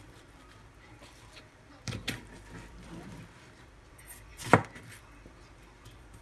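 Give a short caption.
Kitchen knife cutting watermelon on a plastic cutting board: scattered knocks of the blade against the board.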